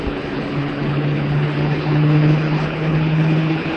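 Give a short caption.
Airbus A380's four Rolls-Royce Trent 970 turbofans running at taxi power as the jet rolls slowly: a steady low hum whose pitch creeps slowly upward, over a broad rushing noise.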